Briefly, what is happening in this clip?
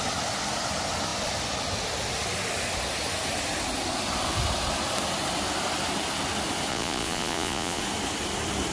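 Waterfall pouring over a layered rock ledge into a pool: a steady, even rush of falling water.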